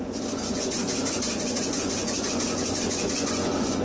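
Crushed red pepper flakes shaken from a plastic McCormick shaker jar into a measuring spoon: a rapid, even rattle of about ten shakes a second that stops shortly before the end.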